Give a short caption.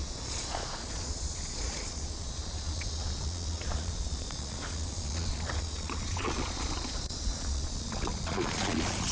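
Steady high buzz of summer insects.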